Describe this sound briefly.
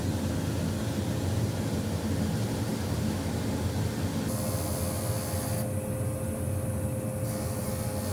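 Shoe finishing machine running, its sanding belt grinding the edge of a shoe's heel and new top lift with a steady whirring, grinding noise.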